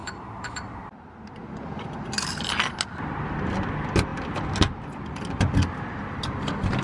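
Keys jangling and sharp metal clicks as a key is worked in a brass doorknob lock and deadbolt to unlock a front door, over a steady background noise.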